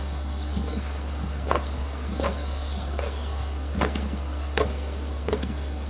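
Metal tart-crimping tongs pinching the rim of the pastry all the way round the tart ring: a short light click about every three-quarters of a second, over a steady low hum.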